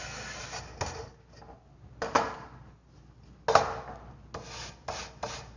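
Sieve brush scrubbing across the wire-mesh screen of a metal soil-test sieve to clear wedged particles: a scrub at the start and a run of quick strokes near the end. In between, two knocks as the metal sieve frames are handled, the second with a short ring.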